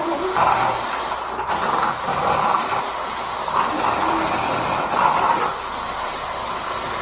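Hand-held stick mixer with a whisk attachment running steadily as it beats cake batter in a plastic bowl.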